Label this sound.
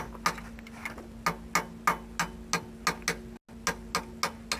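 hammer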